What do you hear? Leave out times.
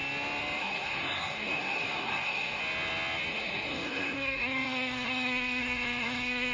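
Open-wheel formula race car's engine heard onboard at racing speed.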